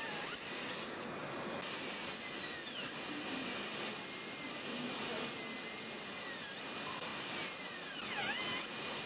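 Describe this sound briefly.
High-speed air-turbine dental handpiece with water spray whining as its diamond bur cuts an abutment tooth of a typodont for a bridge preparation. Its pitch drops sharply each time the bur bears on the tooth and springs back up when it is eased off, over and over in short strokes, with a steady hiss of spray.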